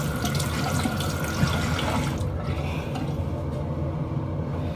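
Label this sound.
water tap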